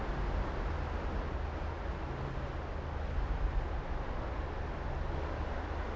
Nussdorfer Schleuse - Nussdorfer Lock - Opening and closing of Nussdorfer Lock for MS Vienna
Recorded at Anton Schmid Promenade under Nussdorfer Schleusen Bridge with a Zoom H1 and dead kitten. ship pass by around 15:00.